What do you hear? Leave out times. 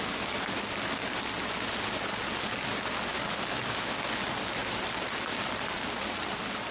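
Rain falling steadily, with scattered drops tapping.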